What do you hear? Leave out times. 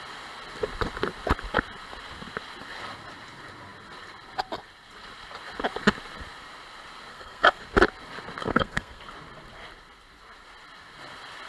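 Sea water sloshing and splashing around an action camera carried half-submerged at the surface, with repeated sharp splashes and gurgling as it dips in and out of the water.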